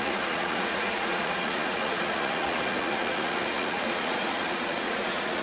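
Adtranz-CAF A-Stock electric multiple unit train pulling into a station past the platform, a steady rumble of wheels on rail with a few steady tones from the train's motors and equipment above it.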